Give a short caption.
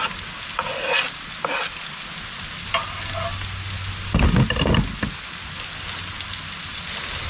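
Outdoor cooking sounds: a steady frying sizzle from a pan on a camping gas stove, with light clinks and scrapes.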